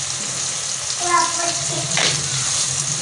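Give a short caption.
Sliced onions and tomatoes sizzling steadily in hot oil in a wok, with a few sharp clicks of the spatula against the pan.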